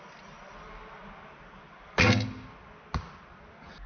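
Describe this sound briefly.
Recurve bow shot.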